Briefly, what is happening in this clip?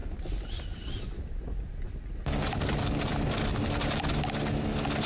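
Wind rumbling on the microphone over open water.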